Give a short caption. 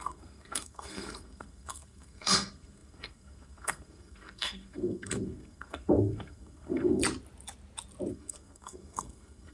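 Close-up chewing and mouth sounds of a person eating rice and sautéed vegetables: faint, irregular wet clicks and smacks.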